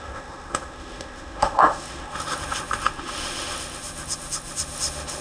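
Baseball cards being flipped through by hand, sliding and rubbing against each other with soft scratchy ticks, and one sharper tap about one and a half seconds in.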